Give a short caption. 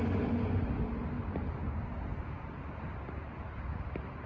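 A motor vehicle driving past.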